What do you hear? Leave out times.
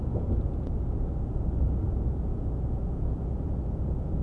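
Steady drone of a Mercedes-Benz Actros 1848 truck's straight-six diesel engine at motorway cruising speed, with road and tyre noise, heard inside the cab.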